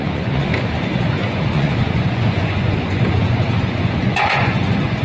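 Wires being handled inside a steel disconnect-switch enclosure: one sharp clack about four seconds in and a fainter tap a second later, over a steady low background hum.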